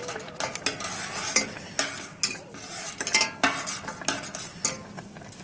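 A metal spoon stirring porridge in a stainless steel saucepan, with irregular clinks and scrapes against the pan's sides and bottom.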